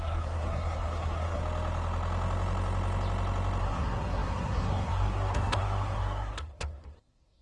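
Engine running steadily with a low hum and a faint whine above it; it cuts off about six and a half seconds in.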